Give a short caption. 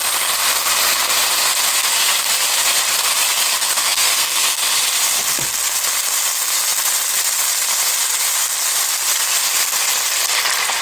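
Thin slices of beef sizzling in the hot pan of an electric hot pot.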